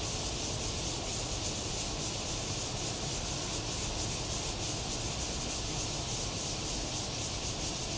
Ln., Puzhong Rd., Zhongli Dist. - The train runs through
Next to the tracks, Cicada cry, Traffic sound, The train runs through
Zoom H2n MS+XY
Zhongli District, Taoyuan City, Taiwan, 28 July, ~06:00